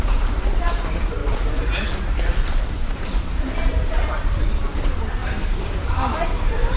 cologne, kalk, kalker hauptstr, subway
afternoon in the footpass subway, moving staircases, people
soundmap nrw social ambiences/ listen to the people - in & outdoor nearfield recordings